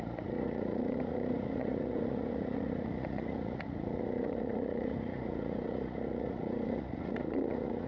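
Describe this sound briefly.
Off-road motorcycle engine revving up and down continually as it is ridden hard along a rough trail.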